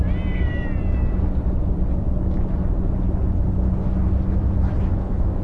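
A cat meows once, a drawn-out call of about a second starting just after the beginning, falling slightly in pitch, over a steady low rumble.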